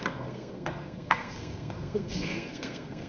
Soundscapes > Indoors
Playing Ping Pong and laughing Sound recorded while visiting Biennale Exhibition in Venice in 2025 Audio Recorder: Zoom H1essential